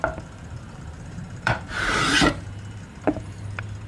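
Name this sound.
motor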